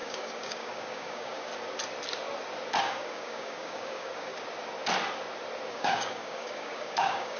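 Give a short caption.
A Chinese cleaver chopping roast duck and its bones on a thick round wooden chopping block. The chops are sharp and irregular, coming in quick runs of several with short pauses, over a steady background hum.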